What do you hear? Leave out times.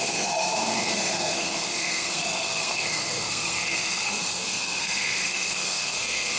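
Recorded jungle soundscape played through an art installation's smart speakers: a steady hiss of insects and frogs.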